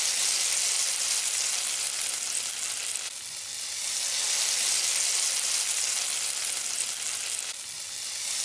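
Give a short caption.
Smoked sausage slices frying in oil in a pan.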